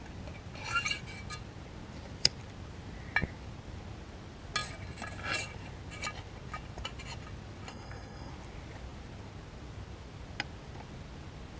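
Small metal camp cooking gear being handled: scattered light clicks and clinks, with two brief bouts of ringing clinks about one and about five and a half seconds in.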